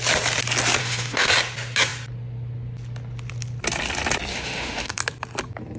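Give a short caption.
Plastic packaging of an instant cup noodle crinkling and tearing in irregular bursts as it is opened and handled, over a faint steady low hum.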